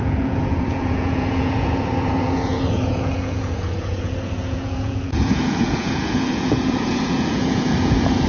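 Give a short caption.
John Deere combine running while harvesting soybeans through a MacDon FlexDraper header.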